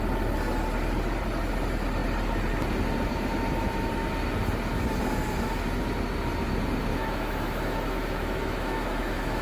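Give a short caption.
Cat 140M motor grader's diesel engine running steadily while the freshly rebuilt steering is worked, with a thin steady whine above the engine that wavers a little in pitch.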